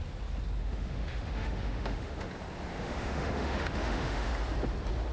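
Wind buffeting the microphone over sea surf washing against the rocks, with the low steady rumble of a ferry boat's engine holding its bow against the ledge.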